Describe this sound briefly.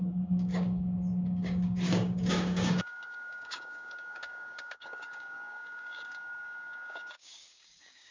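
Intermittent clicks and taps of small metal parts and hand tools being handled, over a steady hum that changes abruptly several times.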